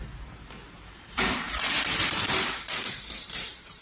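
Plastic stretch-wrap film being handled and pulled by hand, making a quick run of crackling snaps that starts about one and a half seconds in.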